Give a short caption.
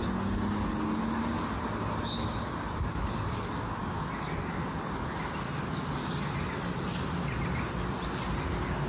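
Crickets chirring steadily in a continuous high-pitched drone.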